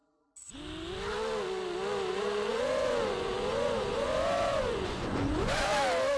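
Brushless motors and propellers of a ZMR250 FPV racing quadcopter on 4S, heard from its onboard camera: a whine that starts abruptly about half a second in and wavers up and down in pitch with the throttle, dropping sharply near the end before climbing again.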